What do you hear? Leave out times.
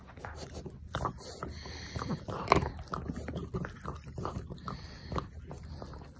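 French bulldogs gnawing on hard dog chews: irregular crunching and scraping of teeth on the chew.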